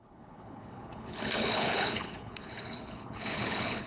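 Rustling and rubbing noise with a few light clicks, fading in after a moment of silence and loudest about two seconds in.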